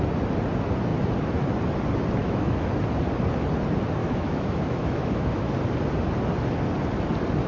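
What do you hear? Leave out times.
Blizzard wind blowing through a forest: a steady, even rushing noise with no breaks or separate events.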